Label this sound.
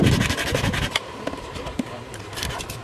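knife on wood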